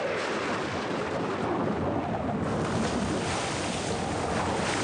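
Storm at sea: steady, loud wind and waves, cutting in suddenly.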